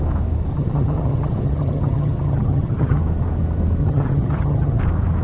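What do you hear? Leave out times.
Steady low rumble of a car driving along a road.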